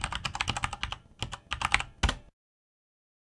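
Typing on a computer keyboard: a quick run of keystrokes lasting about two and a half seconds, entering a word into a search box, then stopping abruptly.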